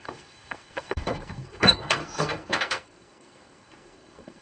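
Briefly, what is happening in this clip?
A wooden door's handle being turned, its latch clicking and rattling in a quick run of knocks.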